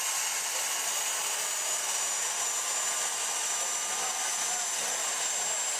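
Homemade experimental jet engine running steadily: a loud rushing hiss with a high whine that slowly rises in pitch.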